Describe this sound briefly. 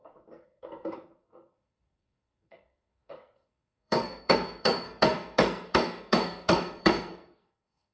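A hammer striking metal: a few light clanks of tools.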